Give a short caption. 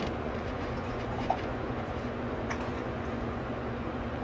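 A person eating a chicken wing close to the microphone, over a steady background hiss.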